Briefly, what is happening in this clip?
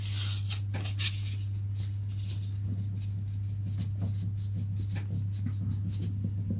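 A Du-Bro quick hinge slotter being pushed and worked into the balsa edge of an aileron to cut a hinge slot.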